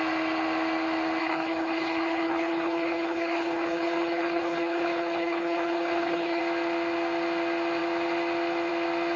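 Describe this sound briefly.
Electric motor and pusher propeller of an X-UAV Talon FPV plane in flight, a steady, loud whine.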